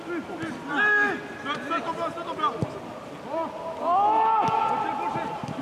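Voices shouting calls during football play: several short shouts, a loud one about a second in and a longer held shout at about four seconds. There is one dull knock near the middle.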